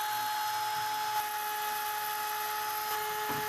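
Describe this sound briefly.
RIDGID compact trim router running with a steady high whine as its small bit cuts letter shapes out of a clear acrylic sheet.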